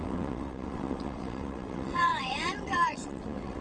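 Steady road noise inside a moving car's cabin, with a child's high voice calling out about halfway through, its pitch sliding down and back up.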